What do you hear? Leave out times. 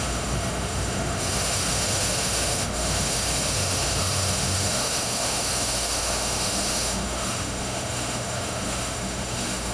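Bench grinder running, a rusty steel pipe wrench pressed against the spinning wheel and ground to strip off the rust: a steady rasping grind over the motor's hum, its tone changing several times.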